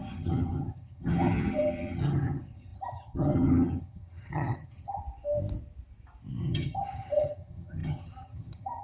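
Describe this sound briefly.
A herd of domestic yaks grunting: about a dozen low grunts from several animals, one after another and sometimes overlapping, as the herd moves.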